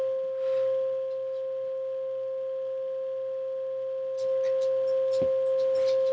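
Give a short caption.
A steady 528 Hz pure tone, the solfeggio healing frequency, with a fainter overtone an octave above, held without a break. Faint clicks and rustles come and go over it.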